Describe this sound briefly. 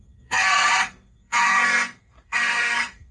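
Several mechanical fire alarm horns, including a Simplex 4051 and a Wheelock 34-24, sounding together in the code 3 temporal pattern.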